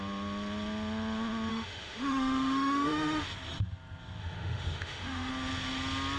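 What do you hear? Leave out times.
Two-stroke motocross bike engine running under way, heard from on board: the note climbs slowly in pitch, breaks off and picks up again several times as the throttle is rolled off and reopened.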